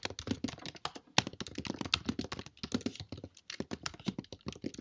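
Rapid typing on a computer keyboard, a quick run of key clicks with one short pause a little over a second in, as a git clone command is typed into a terminal.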